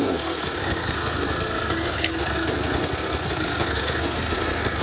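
Enduro dirt bike engine running at a fast idle with short throttle blips, the rider using them to lift the front wheel onto a log.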